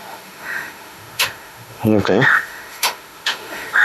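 A pause in conversation with low room tone, broken by a few sharp isolated clicks and one short spoken "okay" about two seconds in.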